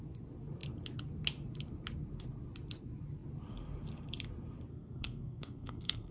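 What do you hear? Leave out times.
Lock pick working the pin tumblers of a Lockwood 30mm padlock under tension: a scatter of small, sharp metallic clicks at irregular intervals as the pick lifts the pins one by one and they set.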